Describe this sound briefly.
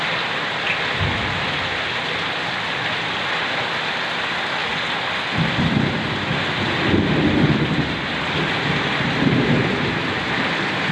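Heavy rain pouring steadily onto the ground and road.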